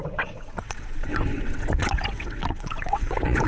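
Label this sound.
water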